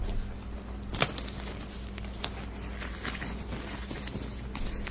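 Latex-gloved hand rubbing and crinkling right against a handheld recorder's microphone, with scattered soft clicks and snaps, a sharper one about a second in.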